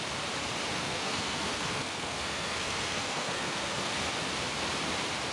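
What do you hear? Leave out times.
Creek waterfall tumbling over rocks and logs: a steady, unbroken rush of falling water, heavy in hiss.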